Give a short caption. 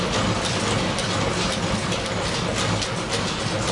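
Belt-driven milling machine cutting gear teeth, run from overhead line shafting, pulleys and flat belts, with a steady mechanical clatter of fine, rapid ticks.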